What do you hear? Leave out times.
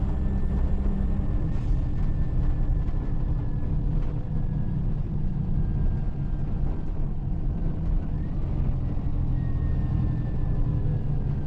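Scania L94UB city bus's diesel engine and drivetrain, heard from the rear of the cabin, a loud steady rumble whose pitch rises and falls as the bus pulls away and changes speed.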